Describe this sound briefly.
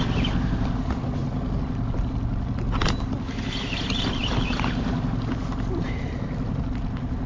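Steady low rumble of wind and water around a small boat.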